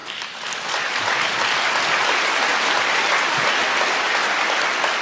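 Congregation applauding in a large crowd of clapping hands, swelling in over the first second or so and then holding steady.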